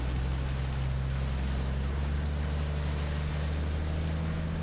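Toyota LandCruiser 100 Series four-wheel drive wading through a flooded red-dirt crossing: a steady engine drone under the rush and splash of water pushed along the side of the vehicle.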